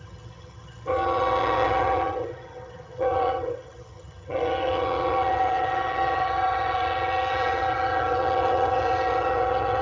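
Freight locomotive air horn: a blast of about a second and a half, a shorter blast, then one long held blast of about six seconds, the end of a grade-crossing horn sequence, over the low rumble of the passing train.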